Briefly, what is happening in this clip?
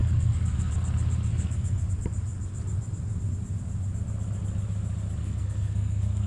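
Outdoor background rumble: a steady low rumble that slowly fades.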